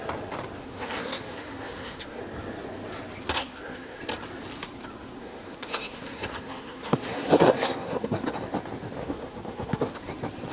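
Handling noise from a removed car door speaker being turned over in the hands: light scratching, rubbing and small clicks, with a louder scraping rustle about seven and a half seconds in.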